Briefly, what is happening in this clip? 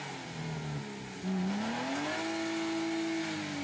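Jeep Wrangler Unlimited's engine revving under load as it pulls through a deep mud hole, tyres churning in the mud.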